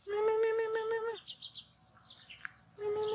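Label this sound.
kitten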